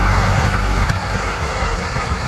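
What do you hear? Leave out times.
Tractor engine running steadily under load as it pulls a ridging plough through dry soil.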